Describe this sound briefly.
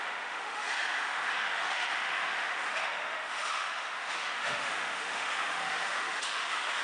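Ice hockey play in an indoor rink: a steady, loud wash of skates scraping the ice and echoing rink noise, with sharp knocks of sticks, puck and bodies against the boards.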